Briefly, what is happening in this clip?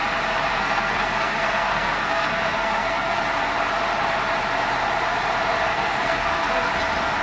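Sawmill band saw running steadily and cutting lengthwise through a large meranti log on a rail-mounted log carriage, with a constant whine over the cutting noise.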